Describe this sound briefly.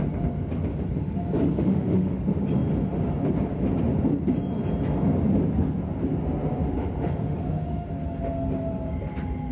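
Keisei Electric Railway commuter train running, heard from the driver's cab: a steady rumble of wheels on rail with a motor whine.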